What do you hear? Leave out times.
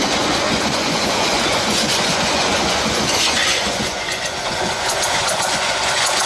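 Metre-gauge passenger train running past at speed, its coach wheels clattering over the rail joints.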